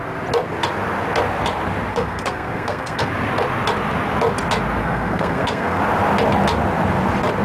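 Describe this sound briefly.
Pogo stick bouncing on asphalt.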